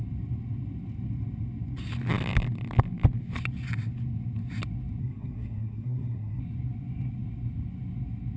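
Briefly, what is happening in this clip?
Steady low cabin drone of a Boeing 777-200 airliner in flight, the engine and airflow noise heard from inside the cabin at a window over the wing.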